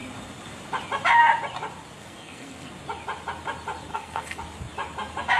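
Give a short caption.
Chickens clucking.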